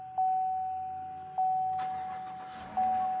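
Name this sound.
car chime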